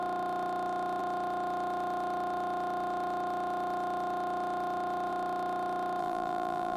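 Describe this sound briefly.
A steady drone of several pitches held together, unchanging in pitch and loudness throughout.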